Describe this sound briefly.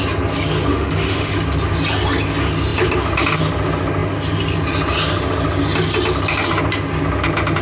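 Flat metal spatula scraping and stirring thick lentil dal in a metal wok.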